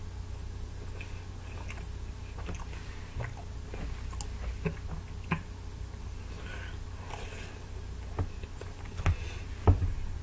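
A person chewing and biting pizza, with small scattered mouth clicks and smacks over a low steady hum. A couple of louder knocks come near the end.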